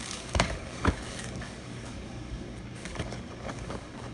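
A few light, separate knocks and taps from boxes and cards being handled on a table, the clearest about half a second and a second in and another near the end, over a low steady hum.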